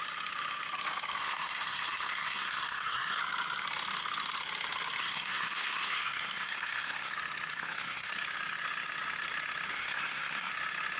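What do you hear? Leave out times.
Two-piston gamma-type Stirling engine kit running fast on its alcohol burner, its pistons, crank and flywheel making a steady high-pitched mechanical whir.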